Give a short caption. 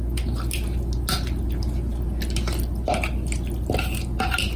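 Plastic kitchen tongs clicking and knocking against a bowl and a frying pan as sautéed mushrooms are scooped onto fettuccine.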